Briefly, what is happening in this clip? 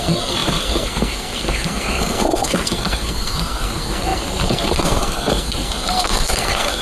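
Birds feeding at a bird table: wings flapping as birds take off and land.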